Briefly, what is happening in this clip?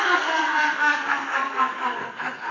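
A group of women laughing together in a laughter-yoga exercise, in several long bouts with short breaks between them.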